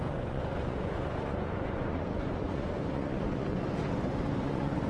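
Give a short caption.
Go-kart engine running hard, heard from the driver's seat as the kart laps the track.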